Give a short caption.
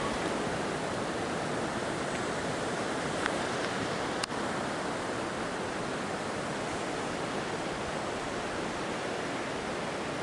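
Surf breaking on a sandy beach: a steady, even hiss of waves.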